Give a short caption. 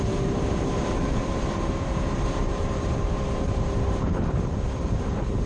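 Outboard motor of a small speedboat running at speed, its drone shifting in pitch through the turns, under heavy wind buffeting on the microphone and rushing water from the wake.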